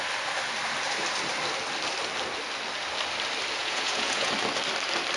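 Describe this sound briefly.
Model railway trains running on the track: a steady rolling rumble of wheels and motor that grows louder as the trains pass close.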